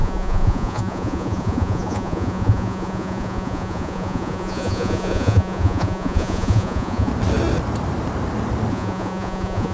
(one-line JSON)
{"title": "Ringwood Ford Bottom, Minstead, UK - 042 Birds, diginoise", "date": "2017-02-11 15:40:00", "latitude": "50.89", "longitude": "-1.63", "altitude": "86", "timezone": "GMT+1"}